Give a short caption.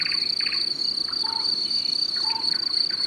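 An insect's steady, high-pitched trill runs on without a break, with short bird chirps scattered through it.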